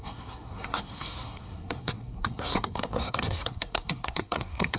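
A titanium spork stirs coffee grounds steeping in a Jetboil cooking pot. The spoon knocks and scrapes against the pot wall in a quick, irregular run of clicks that starts about two seconds in.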